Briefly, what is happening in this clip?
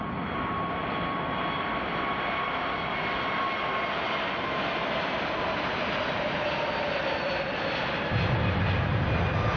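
Turbofan jet engines of the Irkut MC-21-300 airliner, a whine of several tones over a rushing roar, cut between shots.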